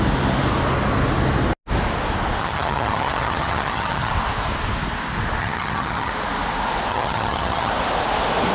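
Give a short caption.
Road traffic on a wet street.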